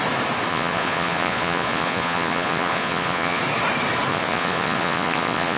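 Steady rushing of a stream flowing over rocks, an even unbroken wash of water noise, with a sharp click about five seconds in.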